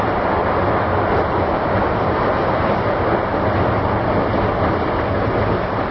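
Wuppertal Schwebebahn suspended monorail car running along its overhead track: a steady running noise with a low hum.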